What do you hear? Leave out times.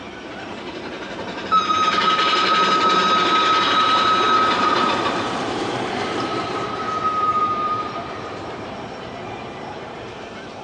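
Big Thunder Mountain mine-train roller coaster running along its track.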